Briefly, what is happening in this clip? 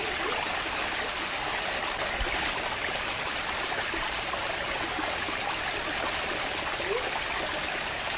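Small waterfall splashing into a shallow rocky pool: a steady rush of falling water. A few short low sliding tones come and go over it.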